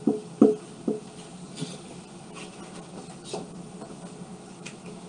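Marker squeaking and tapping on a whiteboard while writing. There are three short squeaks about half a second to a second in, then faint scattered ticks and clicks.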